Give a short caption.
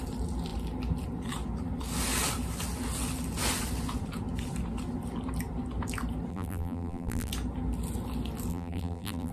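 Close-up chewing and crunching of crispy fried chicken, with many small crackles and mouth smacks as he bites and picks meat off the bone. It sits over a steady low hum.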